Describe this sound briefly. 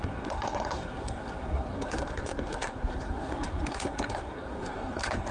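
Mechanical keyboard being typed on: irregular runs of fairly quiet key clacks with short pauses between them.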